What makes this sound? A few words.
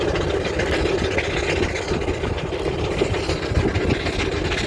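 steam engine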